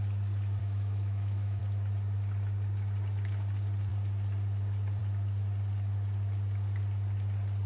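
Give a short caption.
Meatballs sizzling as they deep-fry in hot seed oil in a frying pan, with a few light clicks, all under a loud steady low hum.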